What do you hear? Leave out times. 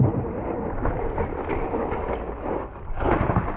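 Water splashing and sloshing as a hooked fish thrashes at the surface of a weedy pond.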